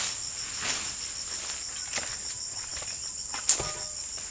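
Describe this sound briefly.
A steady high-pitched insect chorus over soft rustling, broken by a few sharp knocks from oil palm harvesting work with a long pole tool.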